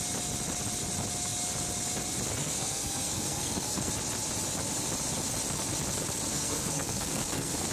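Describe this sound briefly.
Gas turbine engine of a Rover Jet 1 recreation running under way.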